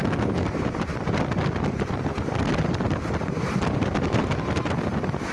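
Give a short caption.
A passenger train running at speed, its wheels on the rails making a steady rumbling rush, with wind buffeting the microphone.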